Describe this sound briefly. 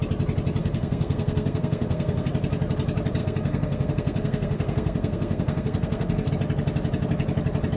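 Outrigger boat's engine running steadily at a constant speed.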